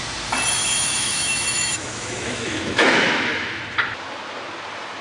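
Pressurised air hissing in two bursts: a steady high hiss with faint whistling tones for about a second and a half, then a shorter whoosh that fades away and ends with a click.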